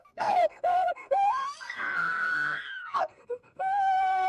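A person screaming and wailing in distress: a string of short, high-pitched cries, then two long drawn-out wails, one about two seconds in and one near the end.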